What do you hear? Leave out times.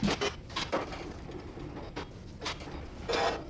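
Irregular metallic clanks and rattles as steel lift parts and hardware are handled.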